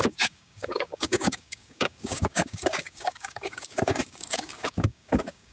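Small cardboard shipping box being opened by hand: flaps pulled back and packing handled, a string of irregular rustles, scrapes and taps.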